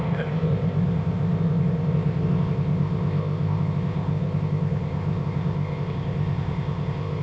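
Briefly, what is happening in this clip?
A 4x4's engine heard from inside the cab as it drives.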